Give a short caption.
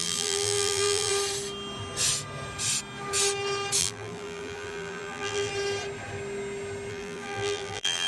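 CNC router spindle running with a steady high whine as its small engraving bit cuts into a board. Stretches of loud hissing cutting noise come and go over the whine.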